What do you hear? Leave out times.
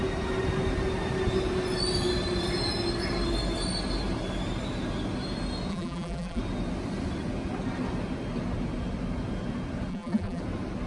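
Electric metro train running along the track with a steady rumble and a motor whine that falls slowly in pitch.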